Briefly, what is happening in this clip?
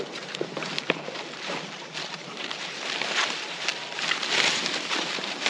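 Pigs rooting and chewing through a pile of dry corn husks and stalks: a continuous crackling rustle of dry leaves with many sharp snaps and crunches.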